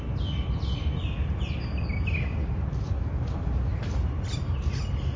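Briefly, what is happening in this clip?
Small birds chirping and calling, many short high chirps throughout, over a steady low rumble.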